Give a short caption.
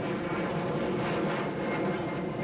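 A steady, loud mechanical roar, with a faint high tone drifting slowly down in pitch.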